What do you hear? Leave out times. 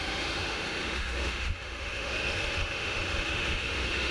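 Go-kart engine running at speed.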